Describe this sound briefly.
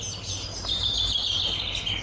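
Wild birds chirping and calling again and again, some calls gliding downward in pitch, over a steady low background rumble.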